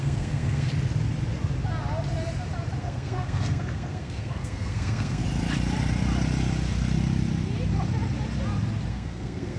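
City street ambience dominated by the low running hum of a motorcycle engine close by, swelling louder about halfway through, over traffic noise, with passers-by talking.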